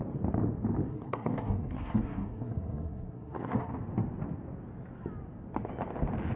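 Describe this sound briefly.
Loud fireworks going off.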